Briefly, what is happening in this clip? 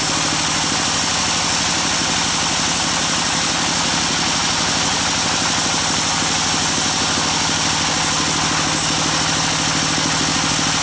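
Band sawmill running continuously while its blade saws lengthwise through a large log: a steady, loud hiss of the blade in the wood over a constant motor hum, whose pitch shifts slightly a couple of times.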